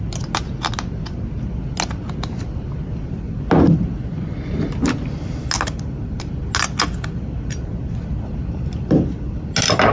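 Metal screwdriver shaft clicking and tapping against the terminals of an AC run capacitor as they are shorted to discharge it, with scattered light clicks and one louder knock about three and a half seconds in.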